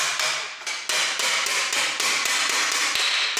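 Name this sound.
hammer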